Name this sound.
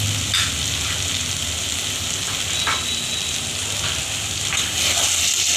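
frying food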